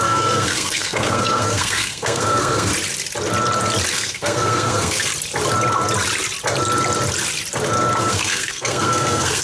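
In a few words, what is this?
washing machine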